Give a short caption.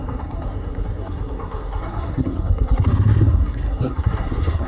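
Motorcycle engine running steadily at low revs.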